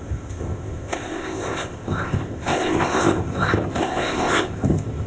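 Shop-made wooden foreplane shaving a board edge: several rasping push strokes, each about a second long, starting about a second in, then a sharp knock near the end.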